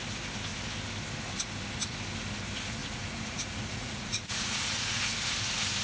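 Gochujang-marinated pork belly sizzling in a frying pan: a steady hiss with a few light clicks from tongs and kitchen scissors. About two-thirds of the way through, the sizzle turns louder and brighter.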